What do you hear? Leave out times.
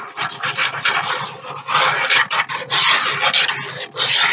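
Paper being rubbed and smoothed by hand, a dry rasping swish.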